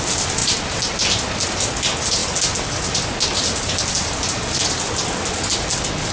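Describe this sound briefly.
Steady rain-like patter: an even hiss dotted with many small, irregular ticks.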